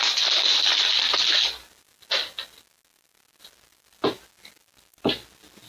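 Foil trading-card pack wrapper crinkling and tearing as it is opened, for about two seconds. Then near silence broken by three short clicks as the cards are handled.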